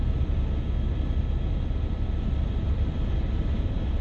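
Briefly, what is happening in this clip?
Helicopter's turbine engine and main rotor heard from inside the cabin in cruise.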